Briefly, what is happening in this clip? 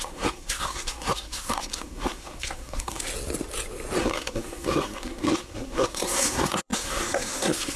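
Close-miked crunching and chewing of frozen ice coated in matcha powder: a dense, steady run of crisp, crackly crunches as mouthfuls of ice are bitten and ground between the teeth.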